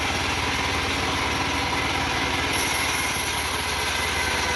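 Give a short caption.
Band sawmill running and cutting through timber: a loud, steady blade and motor noise that keeps on without a break.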